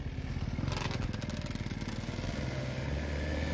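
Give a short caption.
Motorcycle engine running in slow traffic, revved up and down several times, with the pitch rising and falling in a few sweeps.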